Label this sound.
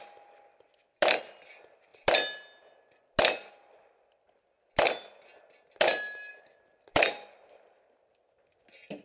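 handgun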